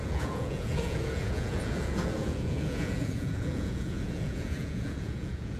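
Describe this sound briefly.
Freight train cars rolling past close by.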